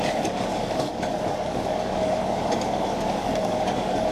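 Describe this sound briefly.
Compact tractor's engine and mower running steadily while mowing grass, a constant droning hum that holds an even pitch.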